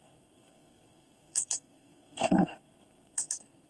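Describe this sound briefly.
Scattered clicks at a computer keyboard and mouse.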